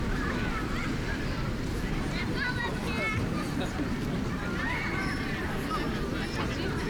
Strzeszyn, Strzeszynskie lake - lawn near pier
plenty of people resting on a lawn at the lake shore, swimming, playing badminton, riding bikes. mellow atmosphere on a sunny Sunday afternoon. (sony d50)